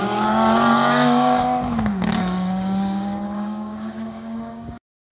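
Sports car engine accelerating hard past the listener, its pitch climbing for about two seconds, then dropping at an upshift and pulling on while fading away. The sound cuts off suddenly near the end.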